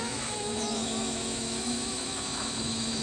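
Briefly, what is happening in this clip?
Homemade electric remote-control helicopter in flight: a steady motor whine and rotor buzz that wavers slightly in pitch.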